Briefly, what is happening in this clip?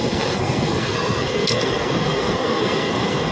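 Kovea canister backpacking stove burning with a steady roar from the gas burner.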